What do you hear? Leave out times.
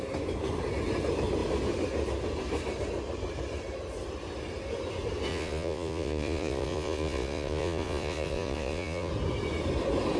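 Freight train passing.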